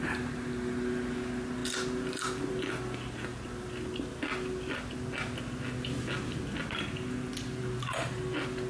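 A person biting and chewing crispy bacon: a series of sharp, crisp crunches, a cluster about one and a half seconds in and the loudest near the end, over a steady low hum.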